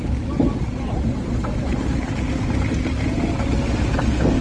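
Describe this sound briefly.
Car driving slowly on a dirt track, heard from inside the cabin.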